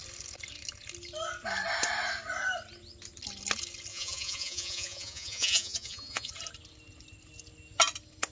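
Liquid poured from a metal bowl into a pot of bamboo shoots, splashing and trickling. A rooster crows loudly about half a second in, for about a second and a half. A couple of sharp knocks come near the end.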